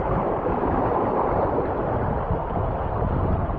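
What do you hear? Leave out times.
Shallow creek rushing over a rocky riffle: a steady, dense rush of water close to the microphone.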